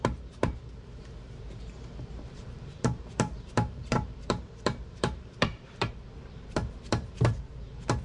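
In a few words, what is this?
rubber mallet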